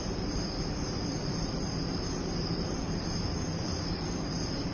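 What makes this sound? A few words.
insects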